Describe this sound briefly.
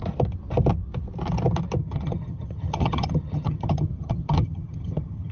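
Plastic clicking and scraping as a pry tool works the master power-window switch panel of a 2007 Mercury Grand Marquis loose from the door armrest's retaining clips.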